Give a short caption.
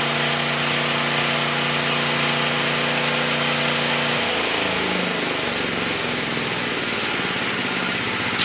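Stanley CH7 chipper shredder's 270 cc engine running steadily.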